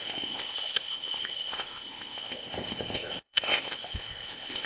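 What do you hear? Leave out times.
Footsteps and rustling through dry leaf litter and bamboo undergrowth, over a steady high insect trill.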